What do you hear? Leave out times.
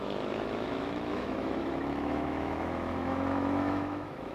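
Dirt bike engine running under load on the trail, its revs climbing and dropping again and again with the throttle.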